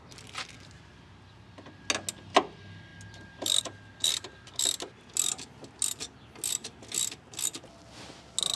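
Hand ratchet with a socket backing out a rusty brake-line bracket bolt on a car's rear strut. A few metallic clicks and knocks come first, then from about three and a half seconds in a regular run of crisp pawl clicking, about two swings a second, as the loosened bolt turns out.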